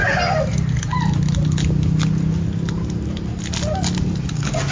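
Children playing rough: a child's shout, then scattered slaps and scuffs of bare feet on concrete with a few short cries, over a steady low hum.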